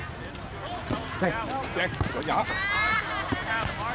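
A volleyball being struck by players' hands and arms in a rally: three sharp slaps about a second apart, then a fainter one near the end, with voices calling in between.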